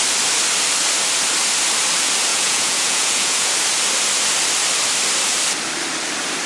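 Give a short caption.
Rushing water of a forest stream and waterfall, a steady even rush that changes abruptly several times.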